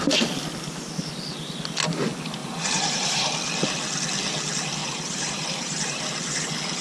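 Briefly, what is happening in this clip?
Clicks of a spinning rod and reel being handled.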